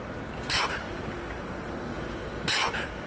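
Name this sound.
exhalation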